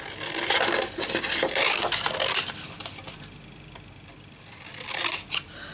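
Scissors cutting through white cardstock: a quick run of snips over the first two and a half seconds, then quieter, with one more short burst near the end.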